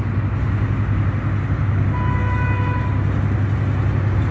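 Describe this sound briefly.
Road traffic passing on a street beside the railway: a steady rumble.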